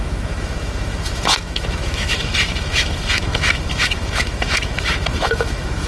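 Handling of a Barbieri Visionair bicycle mini pump with CO2 inflator: one sharp click a little under one and a half seconds in, then a run of lighter clicks, about three a second, as the pump head is turned and opened.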